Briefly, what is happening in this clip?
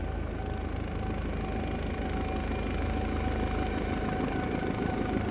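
Medical helicopter approaching and descending toward its pad. Its rotor beat and turbine whine grow steadily louder, with high whining tones that slowly bend in pitch as it comes nearer.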